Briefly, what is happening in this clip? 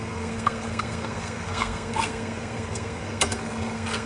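Scattered light clicks and taps over a steady low hum.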